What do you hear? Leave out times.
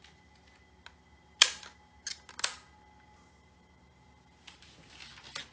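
Sharp plastic clicks and knocks from handling a toy gun and a phone stand on a wooden table.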